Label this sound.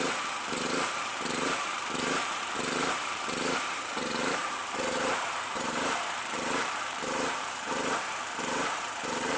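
generator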